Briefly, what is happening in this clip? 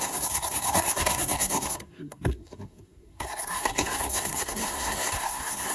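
A stiff paintbrush scrubbing dry pastel chalk powder into the ribbed plastic roof of an HO scale model boxcar: a steady scratchy rubbing, broken by a few short pauses.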